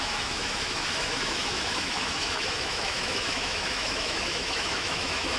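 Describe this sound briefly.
Steady rush of running water, even and unbroken, with a high hiss on top.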